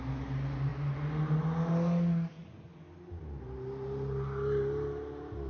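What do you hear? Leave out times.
Ferrari sports car engines accelerating past.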